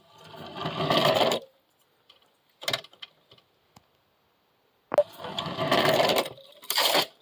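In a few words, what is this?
model coal tipple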